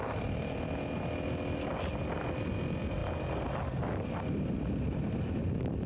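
Motorcycle riding along at a steady speed: the engine runs evenly, with wind rush over the microphone.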